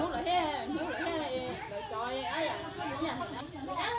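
Several people talking at once, adult women's and children's voices overlapping in lively chatter, with a steady high-pitched tone underneath.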